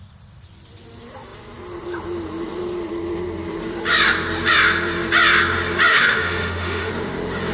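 A low, steady drone fades in, and over it a crow caws four times, about one and a half caws a second.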